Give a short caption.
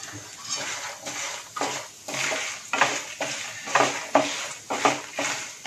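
Wooden spatula stirring and scraping peanuts, dals and dried red chillies in hot oil in a non-stick kadai, in quick irregular strokes over a light sizzle of frying.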